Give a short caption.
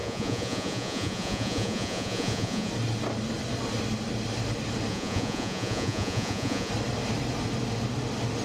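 Diesel train running along the rails with a steady rumble.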